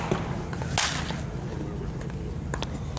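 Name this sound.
baseball bat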